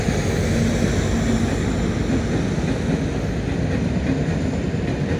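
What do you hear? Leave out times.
Diesel shunting locomotive's engine running as it hauls a long train of hopper wagons past.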